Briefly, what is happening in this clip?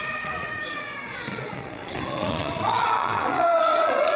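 Futsal ball being kicked and bouncing on a wooden sports-hall floor, the hits echoing in the large hall, with players' shouts over the play.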